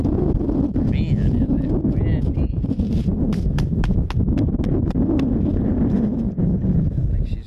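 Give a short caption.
Wind gusting against the microphone, with a run of small crackling clicks as caked snow and ice are wiped off a frozen truck's window and door by a gloved hand.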